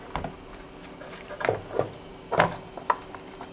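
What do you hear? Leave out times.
Scattered plastic clicks and knocks of a filament spool being handled and fitted onto a 3D printer's spool holder.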